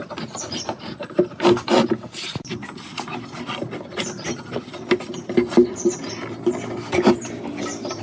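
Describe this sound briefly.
Glued pine boards being set down and knocked into pipe clamps on a workbench: a string of sharp wooden knocks and clicks.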